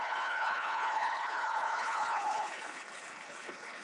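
Studio audience applauding, with a steady held tone beneath the clapping that fades out a little under three seconds in; the applause then carries on more quietly.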